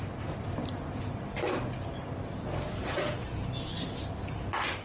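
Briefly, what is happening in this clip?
Fingers mixing rice and mashed vegetables on a plate, with faint squishing over a steady low hum.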